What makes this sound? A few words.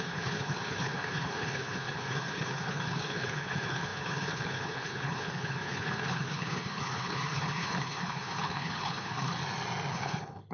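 brazing torch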